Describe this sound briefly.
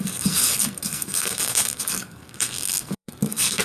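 Yellow slime with styrofoam pieces mixed in being squeezed and smashed by hand, crunching and crackling in irregular bursts.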